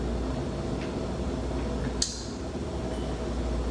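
Room tone: a steady low hum, with a single short click about two seconds in.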